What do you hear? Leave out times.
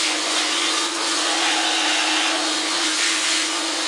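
A home-built lathe's electric motor running steadily: a constant hum under a loud, even hiss.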